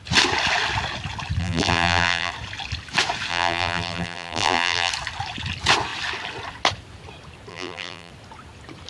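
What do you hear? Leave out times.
River water splashing and sloshing around a person wading waist-deep and pulling at roots and branches.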